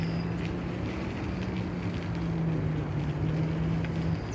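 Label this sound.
electric bike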